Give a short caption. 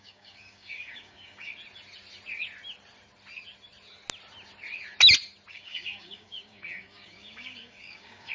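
Peafowl giving loud, harsh calls: three short bursts of about six quick notes each, with single calls between them. Underneath, small birds chirp steadily.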